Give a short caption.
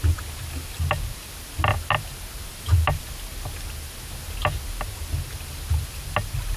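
Small aluminium boat on a light chop: a low rumble of water against the hull, with scattered sharp knocks and clicks that come in quick clusters at times.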